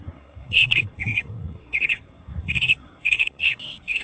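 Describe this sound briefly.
Songbirds chirping in quick trilled bouts of rapidly repeated notes.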